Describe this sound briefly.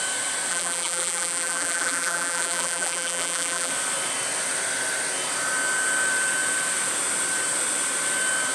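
Handheld hair dryer running steadily on a blast of air, with a steady high whine over the rush of air.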